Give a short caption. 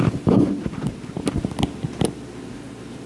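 Irregular knocks and bumps picked up by the lecture microphone, typical of a microphone being handled.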